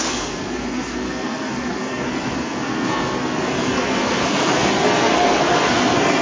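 Steady rushing background noise that grows slightly louder, with a brief rustle near the start.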